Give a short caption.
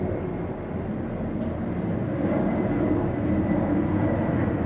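Loud, steady jet noise from the twin turbofan engines of a Boeing 767-300ER at takeoff power as it climbs out.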